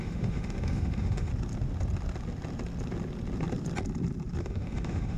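Wind buffeting the microphone of a camera carried aloft on a parasail, a steady low rumble, with one sharp click about three and a half seconds in.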